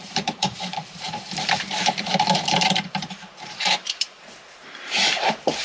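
A screwdriver backing out small screws from the steering-column housing: a run of irregular clicks and ticks for about four seconds, with one sharp click about two seconds in, then a soft rustle near the end.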